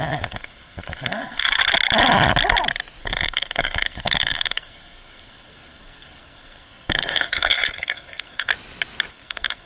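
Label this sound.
underwater camera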